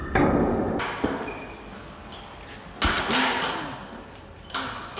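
Bare foot teeping a hanging Muay Thai heavy bag: three dull thuds a couple of seconds apart, each followed by the bag's swing, with a short metallic clink near the end.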